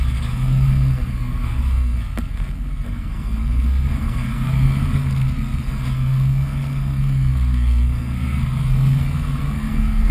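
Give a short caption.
Suzuki Vitara 4x4 driving slowly over a rough, rutted off-road track: a low engine and drivetrain rumble that swells and eases as it crawls along.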